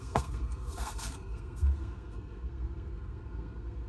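Light handling sounds as a paper-wrapped roll of quarters is lifted out of a cardboard box: a sharp click, a light rustle and a soft thump, over a low steady background hum.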